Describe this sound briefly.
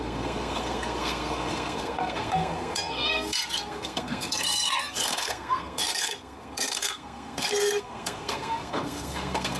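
A steady low hum with a slowly shifting drone.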